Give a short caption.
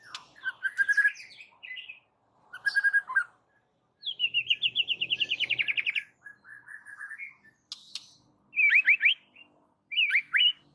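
White-rumped shama (murai batu) singing loudly in separate phrases of clear whistles and quick rising and falling notes.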